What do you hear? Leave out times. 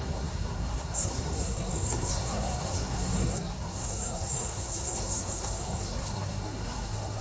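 Outdoor ambience of thin, high chirps and squeaks from small animals.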